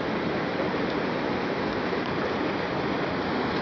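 River whitewater rushing steadily through a rapid, a continuous churning roar of water.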